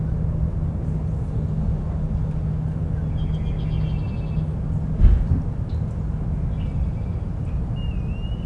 Topsail Island - A Good Life
A family's conversation is interrupted by hunters.
NC, USA, 23 December 2017, 10:42